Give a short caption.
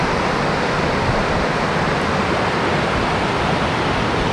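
Steady rush of a large spring-fed stream running as whitewater over rocks, an even roar without pauses.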